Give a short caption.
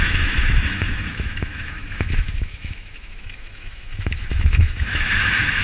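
Specialized Stumpjumper mountain bike rolling fast down a loose gravel trail: tyre noise on the gravel, wind on the microphone and rattling over bumps.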